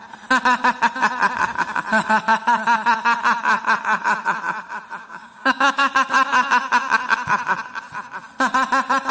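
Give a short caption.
Kuntilanak ghost laugh: a woman's shrill, drawn-out 'hihihi' cackle in several long runs of quick, evenly spaced laughing pulses.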